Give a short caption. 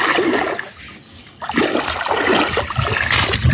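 Water splashing and dripping as a wet cast net is hauled up out of shallow water and gathered by hand, in two spells with a short lull between.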